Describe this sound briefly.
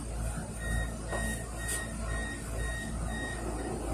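Tram door warning.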